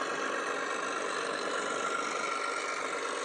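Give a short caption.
Engine-sound module in an electric-converted P-51 Mustang model, playing a simulated piston aircraft engine through a small onboard speaker over the E-flite 110 electric motor and propeller.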